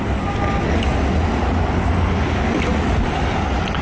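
City street traffic at an intersection: a steady low rumble of passing cars and engines.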